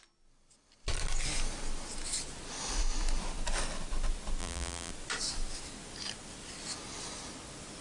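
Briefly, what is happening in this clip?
Brass lighter shell being sanded by hand with sandpaper.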